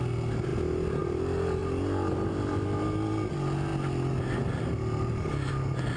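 Small single-cylinder four-stroke engine of a Honda CRF100 dirt bike running under way on a dirt trail. Its pitch steps up about three and a half seconds in, then dips and rises again near the end as the throttle changes.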